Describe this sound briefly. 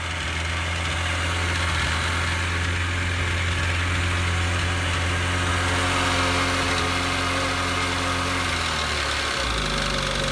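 Jet ski engine idling steadily in the water, running on a newly replaced exhaust manifold during a leak check.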